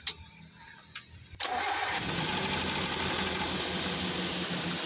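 Suzuki Carry Futura's four-cylinder petrol engine started after a couple of clicks: it catches suddenly about one and a half seconds in and settles straight into a steady idle. After the tune-up the misfire is gone and the engine runs smoothly.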